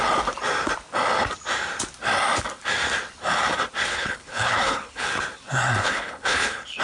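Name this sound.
breathing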